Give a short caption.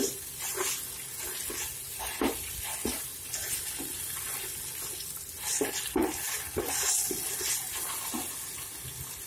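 Sliced onions and ginger-garlic paste sizzling in hot oil in a large aluminium pot: a steady hiss, with a wooden spatula stirring and scraping against the pot in irregular clicks and knocks.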